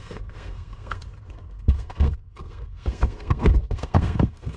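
Small cardboard parts boxes being shuffled and lifted inside a large shipping carton: cardboard rustling and scraping, with a run of hollow knocks as the boxes bump against each other and the carton, coming thicker from about two seconds in.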